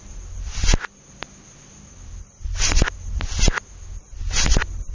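Electric mosquito racket zapping mosquitoes: a series of loud, sharp snaps from the charged wire grid arcing, about eight in all, several of them coming at the end of a crackle that builds for under a second. A faint steady high whine runs underneath.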